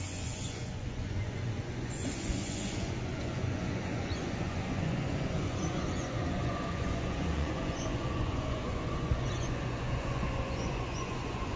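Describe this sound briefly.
Sydney Trains double-deck electric passenger train rumbling into the platform and slowing, its motor whine falling gradually in pitch as it brakes.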